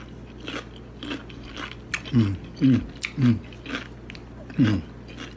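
A person biting and chewing food with frequent short, crisp crunching clicks. From about two and a half seconds in, four loud, short 'mm' hums of enjoyment, each falling in pitch, break in over the chewing.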